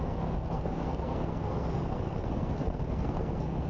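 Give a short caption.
Touring motorcycle engine running at a steady cruise under heavy wind rush on the microphone.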